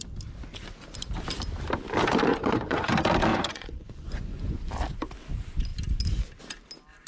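Ice-fishing gear being handled, clattering and clicking: a rod taken from a plastic tackle crate and a flasher unit carried to the hole. It is loudest in a burst of rattling about two to three seconds in, with a few quick clicks near the end, over a low rumble of wind on the microphone.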